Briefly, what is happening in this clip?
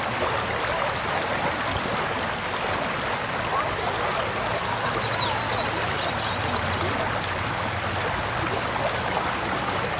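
Shallow river riffle running over rocks: a steady, even rush and babble of flowing water, with a few faint high chirps.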